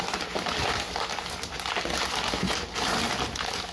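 Parcel packing material crinkling and rustling as hands rummage through it, a continuous run of small irregular crackles.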